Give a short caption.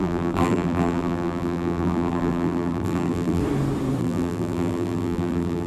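Soviet-type metro train pulling into an underground station and slowing, its motor tone gradually falling in pitch under a steady rumble.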